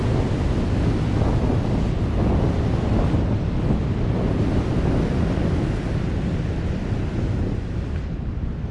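Wind rushing loudly and steadily over the camera microphone during wingsuit flight, easing slightly near the end.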